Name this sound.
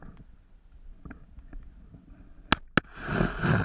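footsteps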